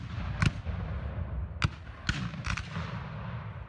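Black-powder field cannon fire: a rolling, echoing boom with about five more sharp reports in the first three seconds, fading out toward the end.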